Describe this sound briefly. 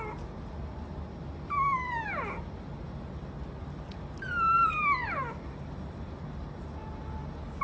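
A puppy whimpering in its sleep: a string of high whines that slide steeply down in pitch.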